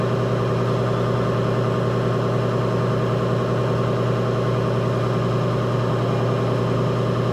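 Electric pottery wheel's motor running at a steady speed, a constant low hum.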